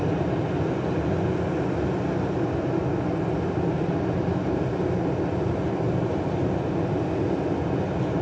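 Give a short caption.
Boeing 737-800's CFM56-7B turbofan engines running steadily at ground idle.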